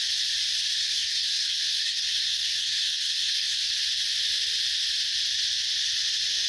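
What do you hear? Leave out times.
Loud, steady chorus of insects: a continuous high drone with no breaks.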